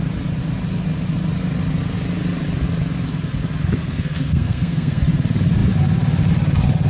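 A low, steady engine hum that grows louder about halfway through.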